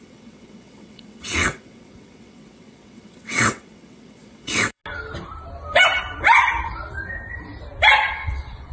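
Small dog barking in four short, sharp barks in the second half, the loudest sounds here. Before it, three brief sounds stand out over near-silence.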